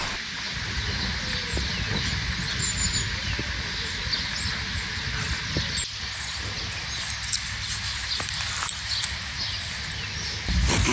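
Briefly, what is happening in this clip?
Outdoor ambience with faint bird chirps.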